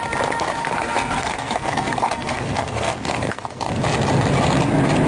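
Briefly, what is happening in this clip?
Horses' hooves clip-clopping on road and gravel as single-horse driving carriages and a ridden horse move along.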